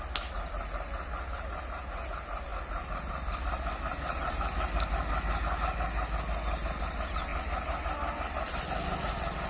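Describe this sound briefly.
Twin ALCo diesel locomotives working hard as they approach, their engine drone growing steadily louder, with a low rumble underneath.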